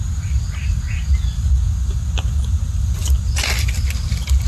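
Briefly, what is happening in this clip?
Leaves rustling and crackling as a baby monkey shifts about on them.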